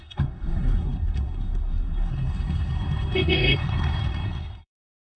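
Classic air-cooled Volkswagen Beetle engine catching and running at a lumpy idle, with a short horn beep about three and a half seconds in. The sound cuts off abruptly just before the end.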